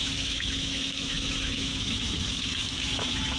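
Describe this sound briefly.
Seawater that came on board in choppy water draining steadily out of a small boat's hull. The water runs in an even stream, with a low steady hum underneath.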